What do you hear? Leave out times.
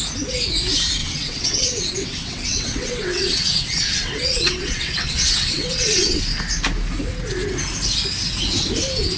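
Teddy and Salara pigeons flapping their wings on a loft perch, in two flurries.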